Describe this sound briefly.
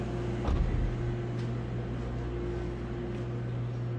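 A steady mechanical hum.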